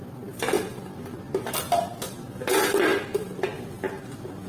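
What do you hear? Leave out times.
Clear plastic blender chopper bowl and its blade unit being handled and fitted together, giving a scattered series of hard plastic clicks and knocks.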